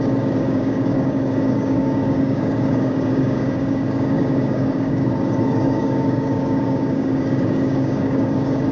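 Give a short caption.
A 1974 John Deere 6600 combine running steadily while harvesting soybeans: a constant drone of engine and threshing machinery, heard from inside the cab.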